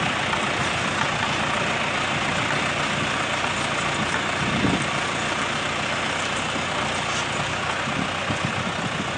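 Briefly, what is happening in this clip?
Farm tractor engine running steadily as it pulls a log on a chain through snow.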